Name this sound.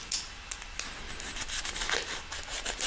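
foil pouch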